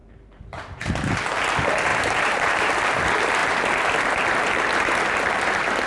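Audience applause. It begins about a second in, after a brief near-silence, and then holds steady as many people clap together.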